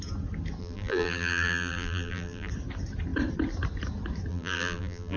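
A cat scooping water from a bowl with its paw and licking it off: soft wet licking and small splashes, with a few sharp clicks in the middle and short rushes of noise early and near the end.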